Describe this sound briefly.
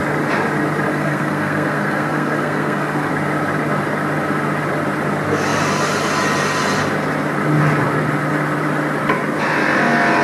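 Powered-up Maho MH 700 C CNC milling machine humming steadily at idle, its spindle not cutting.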